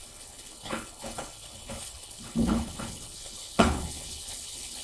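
Mackerel fillets and freshly added butter sizzling in a non-stick frying pan, with a few knocks of the pan against the gas hob's grate as it is lifted and moved, the loudest about four seconds in.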